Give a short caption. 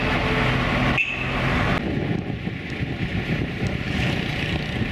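Open-top classic Chevrolet driving along, with steady engine, road and wind noise.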